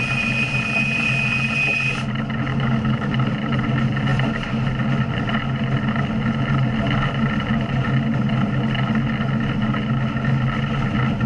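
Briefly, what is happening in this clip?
Tkt48 steam tank locomotive running under way, heard close beside its boiler as a steady, even hum of constant pitch.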